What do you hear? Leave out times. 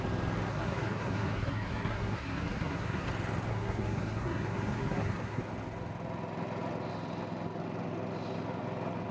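Long-tail boat engine running steadily.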